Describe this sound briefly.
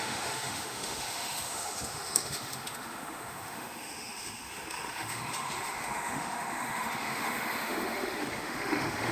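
JCB 3DX backhoe loader's diesel engine working under load.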